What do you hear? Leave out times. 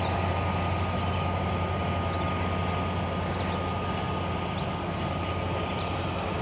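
Diesel freight locomotive running at low throttle with a steady low drone as the train moves slowly, with a thin, steady high whine above it.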